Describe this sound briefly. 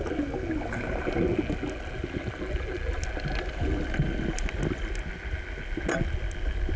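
Muffled underwater noise heard through a submerged camera: low rumble and water movement with scattered clicks.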